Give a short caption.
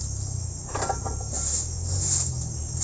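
Insects chirping in the forest.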